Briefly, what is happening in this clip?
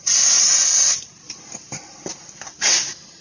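Aerosol can of penetrating oil spraying onto a seized axle nut and hub to loosen them: a short spurt.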